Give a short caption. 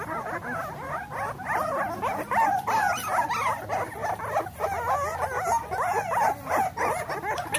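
A litter of very young blue nose pit bull puppies whining and squealing, many high cries overlapping and wavering up and down without a break.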